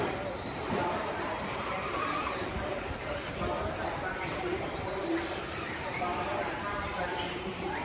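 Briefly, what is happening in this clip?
Electric 1/8-scale RC truggies racing on a dirt track: several electric motors whining, rising and falling in pitch as they accelerate and brake. Voices can be heard underneath.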